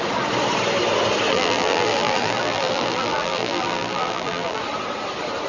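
A loud, steady mechanical rumble, like a large engine running, with faint voices beneath it. It swells a little in the middle and eases toward the end.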